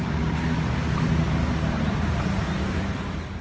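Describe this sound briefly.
City road traffic.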